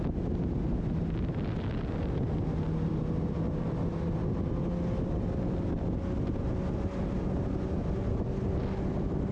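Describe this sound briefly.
Kawasaki Ninja ZX-10R's inline-four engine running at a steady cruising pitch that drifts slowly up and down, heard under loud wind noise on the microphone from riding.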